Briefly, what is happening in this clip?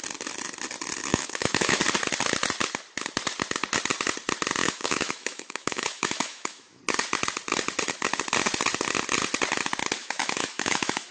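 Consumer ground fountain firework spraying sparks, with a steady hiss and dense crackling.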